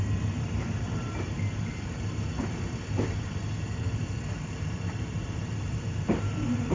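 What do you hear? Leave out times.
Passenger train rolling slowly out of a station: a steady low rumble with irregular sharp clacks of the wheels over rail joints and points.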